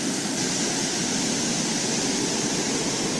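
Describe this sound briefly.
Steady rushing of a river waterfall pouring over rocks into a pool, an even hiss without breaks.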